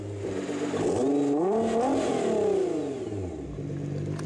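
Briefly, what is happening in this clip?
Nissan GT-R R35's twin-turbo V6 being driven hard, its engine note climbing sharply and falling back again and again as the car accelerates and lets off.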